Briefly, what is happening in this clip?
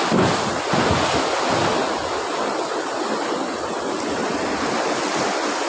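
Surf breaking and washing up a sandy beach in a steady rush, with wind gusting on the microphone.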